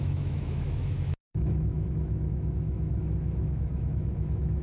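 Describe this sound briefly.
Ferry engines running steadily, heard on board: a loud low drone mixed with the rush of wind and water from the wake.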